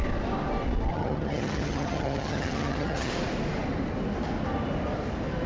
Jasmijn, Leidschendam, Nederland - Leidschendam Shoppingmall
A recording of the renewed Shopping Mall of The Netherlands. Country's biggest shopping mall. Google earth still shows the old mall. Recording made with a Philips Voice Tracer with medium mic settings.